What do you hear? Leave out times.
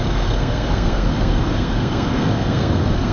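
Steady road and engine rumble heard inside the cabin of a moving vehicle.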